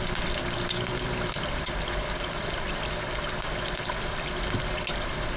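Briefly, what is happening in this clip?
A frozen loempia (spring roll) deep-frying in hot oil in an electric deep fryer's wire basket: a steady bubbling sizzle with scattered crackles and pops.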